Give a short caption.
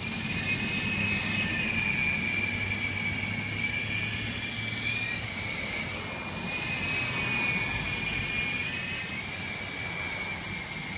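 Syma S033G radio-controlled toy helicopter's electric motors and rotors whining as it spins up, flies and comes down.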